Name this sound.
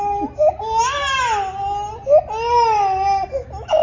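baby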